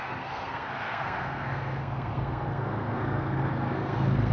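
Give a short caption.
A steady engine drone with a low hum that grows gradually louder as it draws nearer.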